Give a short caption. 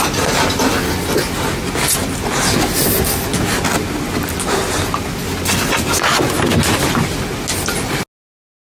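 Cardboard box being handled and opened by hand: irregular rustling, scraping and sharp taps of cardboard and packaging.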